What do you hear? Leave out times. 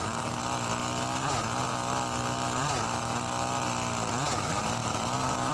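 Engine of a homemade circular saw bench running.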